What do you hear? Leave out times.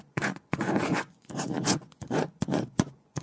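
A pen writing on paper.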